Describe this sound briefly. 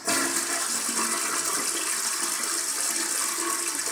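Crane Galaxy toilet flushing.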